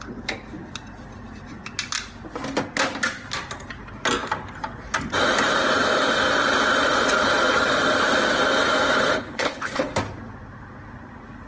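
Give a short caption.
Scattered knocks and clinks of a metal espresso portafilter being handled and knocked at the bar.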